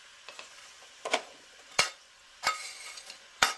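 Chopped onion tipped off a plastic cutting board into a stainless steel pot, with about five sharp knocks of the board and pieces hitting the pot, over a faint sizzle of the peppers already cooking in it.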